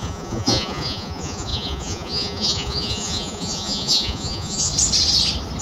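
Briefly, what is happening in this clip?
Several small birds chirping.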